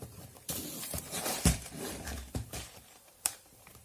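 Cardboard Lego set box being handled and set on a table: a series of irregular knocks and thumps, the loudest about one and a half seconds in.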